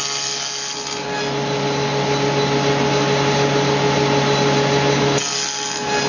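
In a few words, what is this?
table saw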